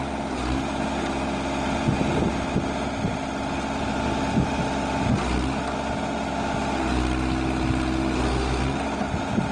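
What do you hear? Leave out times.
Perkins four-cylinder diesel engine of a New Holland LB620 backhoe running steadily while the backhoe boom and bucket are worked. Its note dips and recovers several times as the hydraulics take load.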